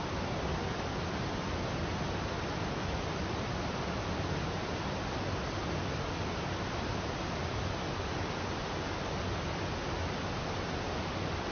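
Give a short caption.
Floodwater discharging from the Three Gorges Dam's spillway outlets: a loud, steady, unbroken rush of water and spray.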